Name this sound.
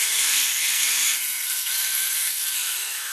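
angle grinder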